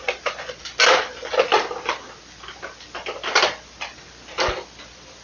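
Plastic clicks and knocks from a Nerf blaster being loaded and handled: one sharp, loud click at the start, then scattered lighter clicks over the next five seconds, the last with a dull thump.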